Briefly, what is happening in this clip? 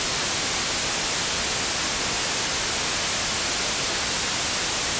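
Steady, loud hiss of static white noise at an unchanging level, with no machine, voice or other sound audible through it.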